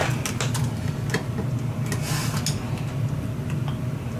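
Small irregular clicks and a brief rustle about two seconds in, as a flat ribbon cable with clear tape over its gold contact pins is handled and pushed back into its connector on an LCD TV's circuit board. A steady low hum runs underneath.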